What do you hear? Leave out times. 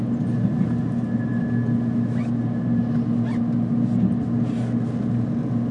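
Steady hum of a JR Kyushu 787-series electric express train standing at the platform with its doors open, its onboard equipment running.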